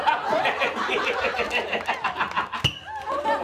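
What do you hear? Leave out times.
A group of men laughing in quick pulses.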